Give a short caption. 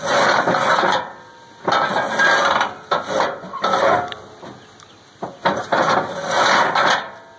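Steel cattle head gate being worked by its top lever, the panels and latch clanking and rattling in repeated irregular bursts.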